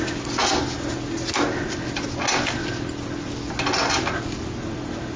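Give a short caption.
Steel hand tools clicking and clinking on a metal lathe carriage as bolts are worked with a T-handle hex key: a dozen or so sharp, irregular clicks over a faint steady hum.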